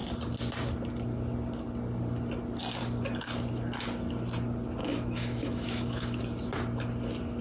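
A person chewing a mouthful of veggie pizza close to the microphone: irregular mouth clicks and smacks, with a faint steady hum beneath.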